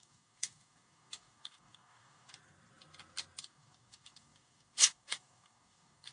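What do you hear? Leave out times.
Metal parts of a Swiss Arms P1911 air pistol clicking and knocking as the slide and frame are handled and fitted together: scattered sharp clicks.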